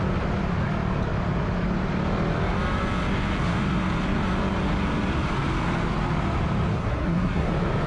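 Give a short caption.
Suzuki Raider R150 Fi's single-cylinder four-stroke engine running steadily under way.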